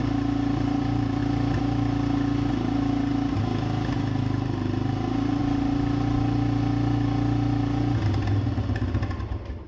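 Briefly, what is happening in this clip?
1992 Honda TRX250X ATV's single-cylinder engine idling steadily after a cold kick-start on choke, its first run in six months. Its speed shifts slightly a few times.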